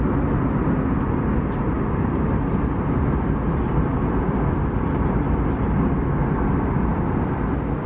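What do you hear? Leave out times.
Steady cabin noise of an Airbus A321neo in cruise: an even rushing of airflow over a deep engine rumble.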